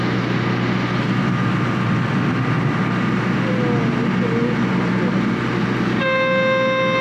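Engine of a small passenger launch boat running steadily under way, with water rushing along the hull. About six seconds in, a boat horn sounds one long, steady blast.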